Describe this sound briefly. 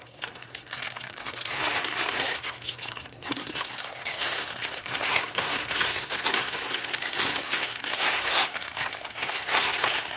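Plastic courier mailer, foam wrap and a plastic bag rustling and crinkling in the hands as a parcel is opened, in irregular bursts with short pauses.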